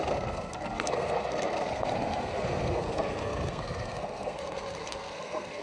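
Fire hose spraying extinguishing agent onto burning tyres: a steady rushing hiss that slowly fades, with two sharp clicks about one and two seconds in.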